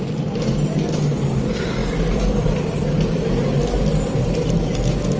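Steady low rumble of city street noise, with a few faint clicks and rustles of paper being handled.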